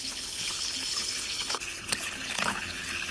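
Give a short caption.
A stream of water pouring and splashing into a small plastic toy bathtub as it fills for a bubble bath.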